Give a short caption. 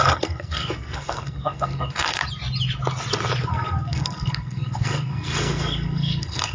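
Sand scooped up by hand and poured into the plastic bed of a toy dump truck.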